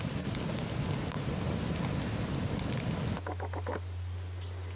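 Wood campfire burning, crackling with scattered sharp pops. About three and a half seconds in it cuts off abruptly to a faint, steady low hum.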